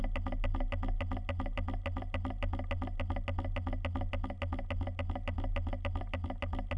Al Quoz - Dubai - United Arab Emirates - Clicking Gas Meter
Clicking gas meter on the pavement recorded with a Cold Gold contact microphone.
"Tracing The Chora" was a sound walk around the industrial zone of mid-Dubai.
Tracing The Chora
16 January 2016